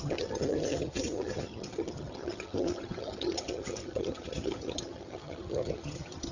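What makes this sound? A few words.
train wheels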